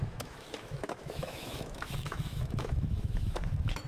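BMX bike tyres rolling over a concrete skatepark, a steady low rumble with scattered clicks and knocks, and a brief high squeak near the end.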